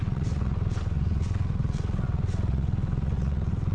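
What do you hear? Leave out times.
Small motorcycle engine running steadily at low speed while riding.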